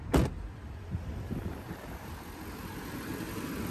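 2006 Range Rover Sport engine idling steadily while K-Seal head gasket sealant circulates, running without overheating. A single sharp thump about half a second in, as the car door swings shut.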